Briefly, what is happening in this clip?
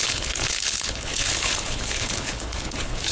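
Blocks of glittery, pink-dyed gym chalk being crushed and crumbled by hand.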